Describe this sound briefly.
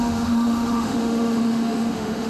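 CSX freight cars rolling past at close range, with steady wheel-on-rail rumble and clatter.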